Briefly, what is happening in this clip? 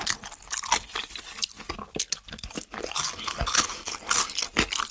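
Close-miked eating sounds.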